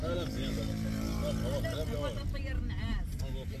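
Steady low rumble of a car on the move, heard from inside the cabin, with a voice over it.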